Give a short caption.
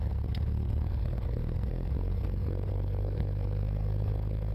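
Single-engined four-seater light aircraft's piston engine and propeller running, heard from inside the cabin during the landing rollout and taxi.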